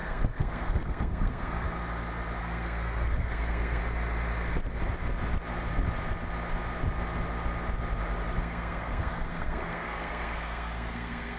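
Central air conditioner's outdoor condenser unit running: a steady motor hum under a rush of air from the condenser fan, easing slightly near the end. The unit is running again after its burnt-out run capacitor was replaced.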